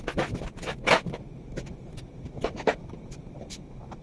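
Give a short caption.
Scissors cutting paper: a long run of faint, short snips at an uneven pace.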